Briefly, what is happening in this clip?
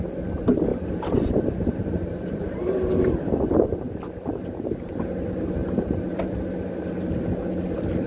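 Fishing boat's onboard machinery running with a steady low hum.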